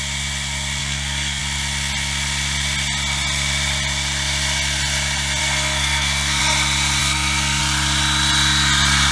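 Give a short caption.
Align T-Rex 700E electric RC helicopter in low flight.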